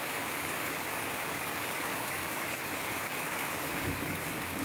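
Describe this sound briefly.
Heavy rain pouring steadily.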